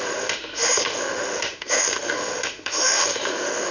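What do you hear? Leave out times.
Western Electric 500 rotary telephone dial being wound and spinning back for several digits in a row, a rasping whir with short breaks between digits.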